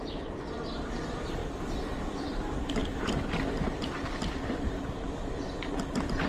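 Electric bike under way with the Bafang motor assisting: a steady motor hum over wind and road rumble, with scattered light clicks and rattles from the bike.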